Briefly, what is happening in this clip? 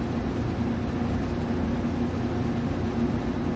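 Steady hum of a powered-up CNC lathe.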